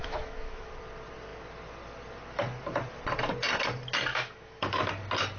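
Metal parts clinking and knocking as flange bearing housings and short steel tube spacers are fitted together on a steel welding table: a few clicks at the start, then a run of sharp clinks from about halfway on.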